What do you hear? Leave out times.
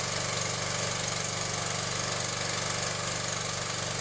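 Small engine of a hydraulic power pack running steadily, driving a hydraulic post puller.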